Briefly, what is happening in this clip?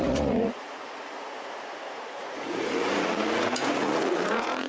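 2021 Ford F-150 Raptor's 3.5-litre twin-turbo V6 accelerating, its pitch climbing and dropping again and again as the automatic shifts up through the gears.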